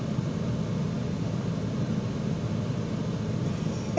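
Steady low hum inside a stationary car's cabin, with the car's engine idling.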